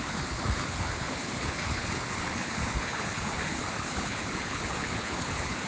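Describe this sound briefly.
Small mountain waterfall pouring steadily into its plunge pool: a dense, even rush of falling water.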